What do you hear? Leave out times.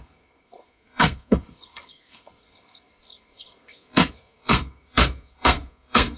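Hammer blows driving nails through a wooden strip into a woven bamboo wall.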